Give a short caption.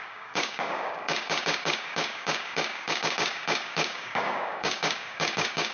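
Hand-cranked Gatling-style gun built from two Ruger 10/22 .22 rifles firing.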